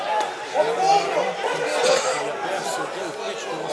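Several footballers' voices shouting and calling to each other across the pitch, overlapping. They have the open, echoing sound of an almost empty stadium.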